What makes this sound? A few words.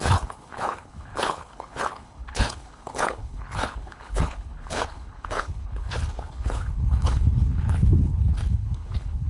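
footsteps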